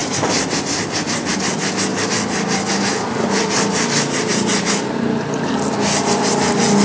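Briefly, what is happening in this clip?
Hand scrub brush scrubbing the wet, soapy rubber of a motorcycle tyre, in quick repeated back-and-forth strokes.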